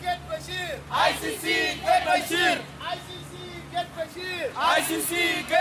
Sudanese Protest, Calgary City Hall
Sudanese-Canadian protest of Omar-Al Bashir
5 June 2011, ~05:00